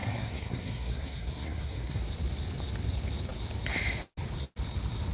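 A steady, high-pitched chorus of night insects chirring without a break, over a low background rumble. The sound cuts out twice for a split second about four seconds in.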